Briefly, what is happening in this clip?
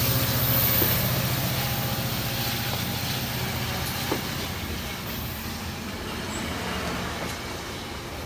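Coaster commuter train passing close by.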